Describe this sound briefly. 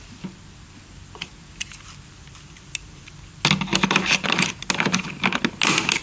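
Hard plastic Metabo tool cases being handled.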